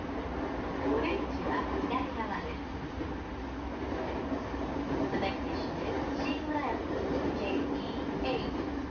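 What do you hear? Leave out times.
Interior running sound of a JR East 209-500 series electric multiple unit at speed: a steady rumble of wheels on rail with motor noise, heard from inside the passenger car.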